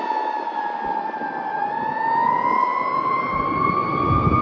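Fire truck siren wailing, its pitch climbing slowly and steadily over several seconds.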